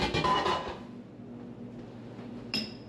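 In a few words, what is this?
kitchen utensils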